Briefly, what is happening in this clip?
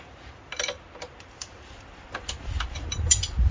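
Open-end wrenches clinking on a steel fuel-line fitting at the fuel rail as it is loosened: a handful of sharp metal clicks.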